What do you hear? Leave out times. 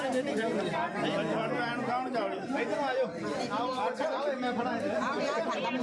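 Many people talking at once: a steady babble of overlapping conversation.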